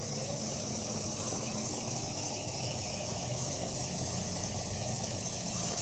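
12-volt geared DC motor driving a rubber conveyor belt over wooden rollers, running steadily at a raised speed with an even, unchanging whir.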